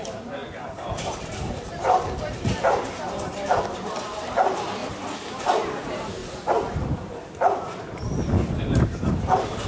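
Rottweiler barking at the helper in the hide during the hold-and-bark exercise of IPO protection work, about one bark a second from about one and a half seconds in. A low rumble joins near the end.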